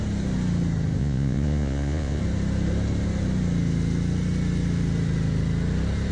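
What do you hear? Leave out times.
V-twin ATV engine revving up and down over and over.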